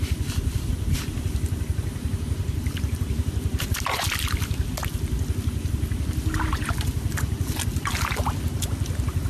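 Wind rumbling on the microphone, with short wet squelches and crackles of mud being packed by hand around PVC pipes, the loudest about halfway through and another near the end.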